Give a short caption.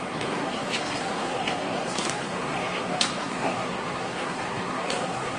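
Hand mixing rice and curry on a stainless steel plate: soft wet scraping of fingers through the food, with scattered light clicks against the metal.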